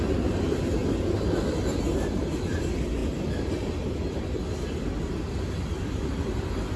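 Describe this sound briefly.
Freight cars rolling past on steel rails: a loud, steady wheel-on-rail noise that is strongest in the low end.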